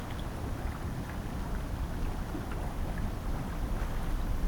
Soundscapes > Nature
A small stream flows through Tenorio National Park in Costa Rica. The water bubbles pleasantly, and the wind blows through the trees. Recorded with an Olympus LS-14.